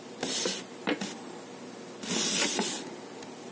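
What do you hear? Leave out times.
A folded paper warranty leaflet being unfolded and handled.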